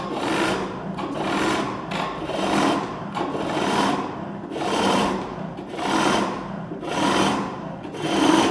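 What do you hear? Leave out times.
Turning chisel cutting a spinning wooden handle on a foot-powered pole lathe.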